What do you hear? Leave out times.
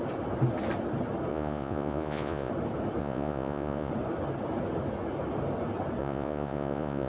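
Double-decker bus standing at a stop with its diesel engine idling, a steady rumble heard from the upper deck.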